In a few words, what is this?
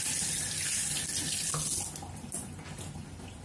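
water tap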